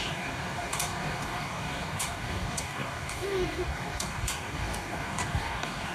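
Scattered sharp clicks at irregular intervals, about a dozen, over a steady low rumble, with a brief child's vocal sound about three and a half seconds in.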